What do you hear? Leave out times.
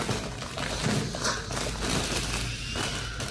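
Gift wrapping crinkling and rustling in short irregular bursts as it is folded and handled by hand.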